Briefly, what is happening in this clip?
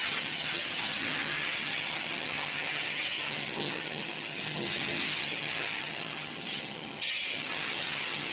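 Steel rolling mill machinery running with a loud, steady din and a constant hiss.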